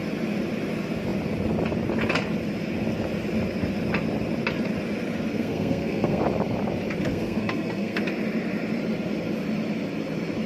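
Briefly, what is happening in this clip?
JCB 3DX backhoe loader's diesel engine running steadily under load while the backhoe arm digs and swings soil, with a few sharp clanks from the digging arm and bucket.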